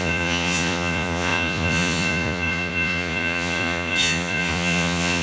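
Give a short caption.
Double-stack intermodal container train rolling past, its wheels and cars rumbling and clattering on the rails.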